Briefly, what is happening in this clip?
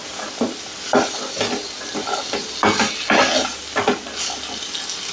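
Wooden spatula stirring boiled yellow peas and minced chicken in a non-stick wok: soft, irregular scrapes and knocks against the pan, over a faint sizzle.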